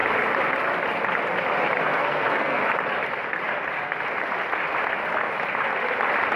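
Large audience applauding, a dense, steady clapping from many hands.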